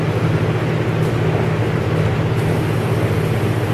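A steady low mechanical hum with a faint even rushing noise over it, unchanging throughout.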